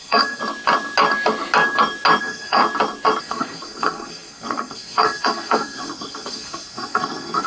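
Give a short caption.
A hand-turned potter's banding wheel being spun while terra sigillata is brushed onto a clay vase, giving a run of sharp clicks and ticks.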